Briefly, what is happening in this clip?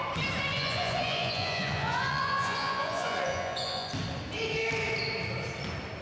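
Indoor basketball game in a large hall: players' and coaches' voices calling out over a basketball bouncing on the hardwood court, with the hall echoing.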